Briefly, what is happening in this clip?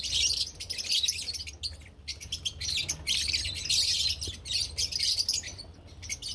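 A flock of lovebirds chattering together.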